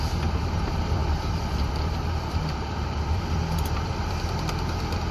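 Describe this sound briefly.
Suzuki Samurai's four-cylinder engine running and its tyres rumbling over a dirt track, heard from inside the cab.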